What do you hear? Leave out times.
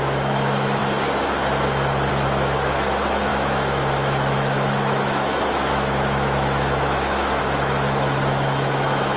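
Lockheed C-130 Hercules's four turboprop engines running steadily.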